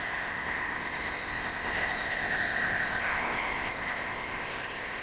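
MTH Premier O-gauge model GP38-2 diesel locomotive running along the track: a steady diesel engine sound from its onboard sound system, together with the rolling noise of the train. It grows a little louder about one and a half seconds in.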